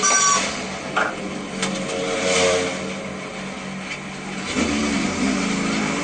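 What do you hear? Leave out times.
Motor vehicle engine running, its pitch rising and falling as it revs, over a steady low hum.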